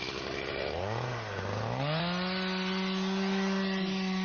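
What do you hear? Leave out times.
Two-stroke chainsaw cutting into a felled tree trunk.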